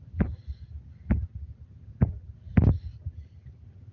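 Four dull thumps, irregularly spaced, over a steady low rumble: handling bumps or taps on a handheld phone's microphone.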